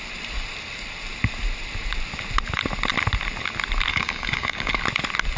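Muddy flash-flood water rushing through a slot canyon as a steady hiss. From about halfway in, many sharp irregular taps and splashes come on top of it.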